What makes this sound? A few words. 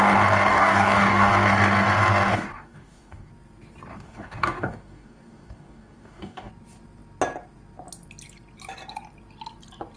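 citrus juicer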